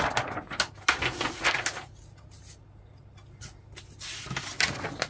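A large paper marking-guide sheet being handled and its pages turned: rustling for about two seconds, then quieter with a few brief rustles, and a louder rustle near the end.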